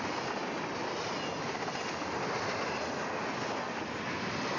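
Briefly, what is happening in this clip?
Freight train of boxcars and tank cars rolling past at close range: a loud, steady rumble of steel wheels on rail, clicking over the rail joints.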